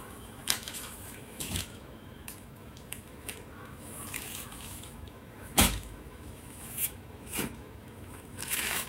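Clear plastic packaging and cloth rustling as they are handled: a string of short crinkles, the loudest about five and a half and eight and a half seconds in.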